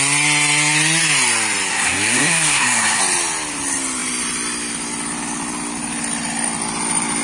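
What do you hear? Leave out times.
Stihl MS 660 two-stroke chainsaw running at high revs.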